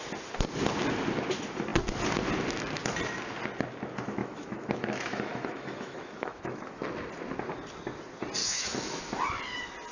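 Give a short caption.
Many fireworks going off at once: a dense, continuous barrage of bangs, pops and crackle.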